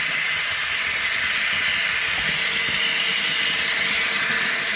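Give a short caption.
An H0-scale model of an ÖBB class 2068 diesel locomotive, hauling hopper wagons along the layout track, with a steady mechanical rattle of motor, gears and wheels on rail.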